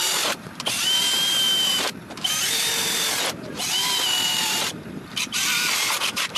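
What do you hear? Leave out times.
Bosch Professional 18V cordless drill boring holes through thin sheet-metal flashing.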